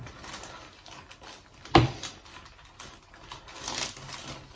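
Thin lumpia (spring roll) wrappers rustling and crinkling as they are peeled apart by hand, with light ticks and taps on the table, and one sharp knock about two seconds in.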